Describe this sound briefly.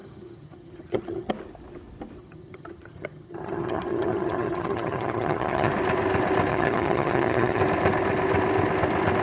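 Electric domestic sewing machine running a zigzag stitch in two runs.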